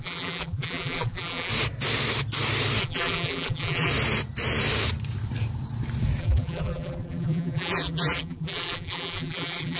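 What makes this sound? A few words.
spray can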